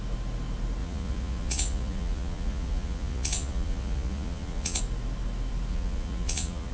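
Computer mouse button clicking five times, one to two seconds apart, over a steady low hum.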